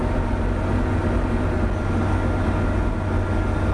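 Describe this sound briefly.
New Holland C185 compact track loader's diesel engine running steadily, powering a hydraulically driven snowblower that is throwing snow, heard from inside the cab as an even, loud low drone.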